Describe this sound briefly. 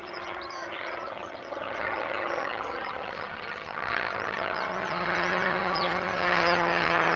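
An aircraft engine passing low overhead.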